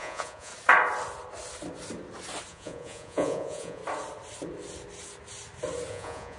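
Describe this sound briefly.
A stiff scrub brush scrubs degreaser into a freshly sandblasted steel truck frame. Several sharp metallic clanks ring out briefly.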